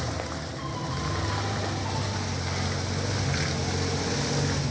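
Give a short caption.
Toyota FJ Cruiser's engine revving up and down as it crawls over a muddy, rutted trail.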